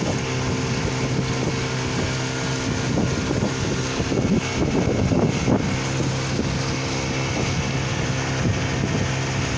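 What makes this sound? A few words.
motorboat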